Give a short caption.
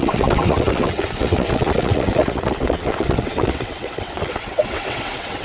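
Wind buffeting the microphone.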